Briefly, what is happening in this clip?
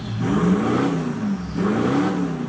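2011 Toyota Land Cruiser V8 with an aftermarket catback exhaust, downpipes and air intake, revved in repeated short throttle blips while stationary.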